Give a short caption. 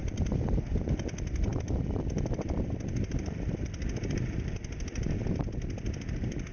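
Trusty walking tractor's 5.5 hp JAP 5 single-cylinder petrol engine running steadily under ploughing load, its firing heard as a rapid, even beat.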